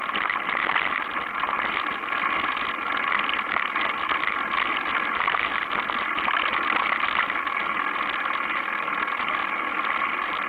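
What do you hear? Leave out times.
Mountain bike rolling along a gravel track: the tyres crunch over loose stones and the bike rattles over the bumps.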